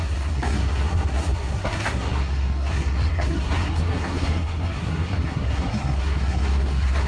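Local passenger train rolling slowly along a station platform, heard from an open door of a carriage: a steady low rumble with scattered clicks and knocks of the wheels over the rail joints.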